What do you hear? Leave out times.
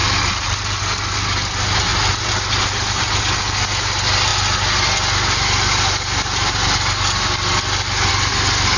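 IMT 539 tractor's three-cylinder diesel running steadily under load while its PTO-driven Kuhn mower cuts tall grass, with a constant engine drone under the whir and rattle of the mower.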